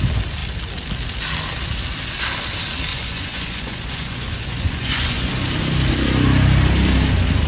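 Rice-flour batter sizzling in a hot multi-cup pancake mold over a wood fire, a steady hiss. A low engine rumble, like passing traffic, swells in the second half.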